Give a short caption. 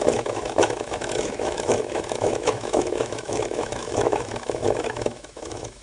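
Spirograph drawing: a pen set in a plastic gear wheel is driven round inside a toothed plastic ring, the teeth clicking against the ring and the pen scratching the paper in a continuous fine rattling whir.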